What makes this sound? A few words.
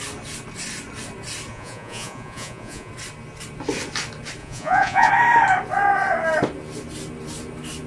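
rooster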